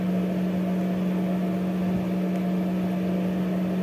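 A faint, steady low hum with a light hiss underneath, unchanging throughout.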